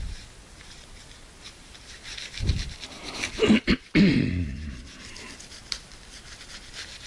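Tissue wiping and scrubbing a TV remote's circuit board, a soft scratchy rubbing, to clean spilled liquid off with rubbing alcohol. A few low thumps come through, and a louder short burst of noise about halfway through.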